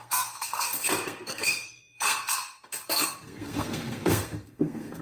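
Kitchen dishes and utensils being handled: a string of clinks and knocks, with one brief ringing clink about one and a half seconds in.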